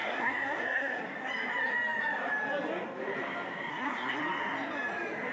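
Roosters crowing again and again, several long calls overlapping one another, over the chatter of a crowd of men.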